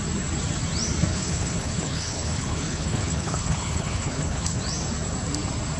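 Outdoor background ambience: a steady low rumble under a continuous thin high tone, with three short rising chirps at about one, two and five seconds in.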